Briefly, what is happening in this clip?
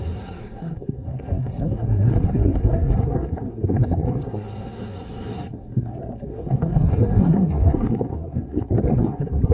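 Scuba diver's regulator breathing underwater.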